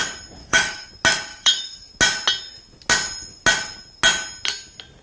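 Hand hammer striking a hot steel bar tilted across the anvil's edge: about eight blows roughly every half second, a few followed by a lighter tap, each ringing briefly. The blows set in a shoulder at a marked line on 1 inch by 1/2 inch bar stock, the first cut before drawing out its middle.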